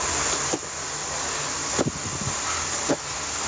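Steady rushing background noise with a few faint knocks about a second apart.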